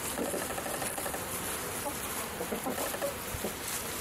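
Domestic hens clucking faintly while foraging: two short runs of quick clucks, one about half a second in and another around three seconds in.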